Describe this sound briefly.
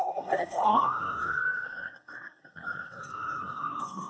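A siren wailing.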